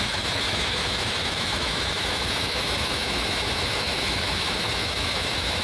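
Hunter pop-up rotor sprinkler throwing a jet of water over a crop, a steady spray hiss.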